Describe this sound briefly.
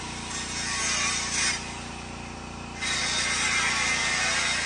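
A few metal clanks.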